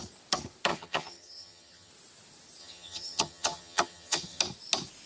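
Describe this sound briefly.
Bursts of sharp wood-on-wood knocks from a chunk of wood used as a mallet to tap short wooden poles into place, several quick strokes at a time.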